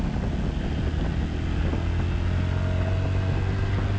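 Yamaha Vixion motorcycle's 150 cc single-cylinder four-stroke engine running steadily while riding uphill at low speed.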